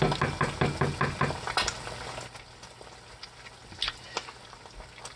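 A spatula knocking rapidly against a cast iron skillet, about five sharp knocks a second, stopping about one and a half seconds in; after that only a couple of faint single knocks.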